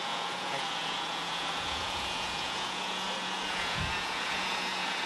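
Steady outdoor background hiss, with a couple of faint low knocks about one and a half and three and a half seconds in.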